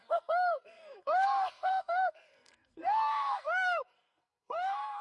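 A high-pitched voice giving a run of short squeals and whoops, each cry rising and then falling in pitch, in bursts with brief gaps between.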